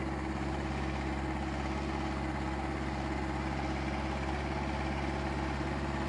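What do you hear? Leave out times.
Zetor 7340 Turbo tractor's four-cylinder turbo diesel engine running at a steady speed while plowing, with no change in pitch.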